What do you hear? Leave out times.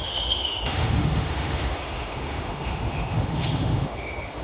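Woodland ambience: small birds chirping and singing over a low wind rumble.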